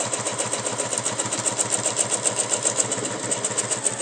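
Domestic sewing machine running at a steady speed, stitching free-motion along a quilting ruler, its needle going up and down in a quick, even rhythm.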